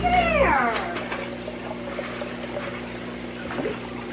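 A single short animal cry, like a cat's meow, falling in pitch and lasting under a second near the start. A low steady hum cuts off just after it.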